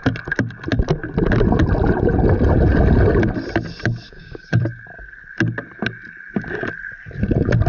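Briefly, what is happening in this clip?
Underwater sound of a scuba diver breathing out through the regulator.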